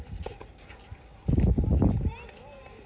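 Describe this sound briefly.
Outdoor tennis-court ambience: wind buffeting the microphone in several low gusts, with scattered short knocks from balls and footsteps on the clay court.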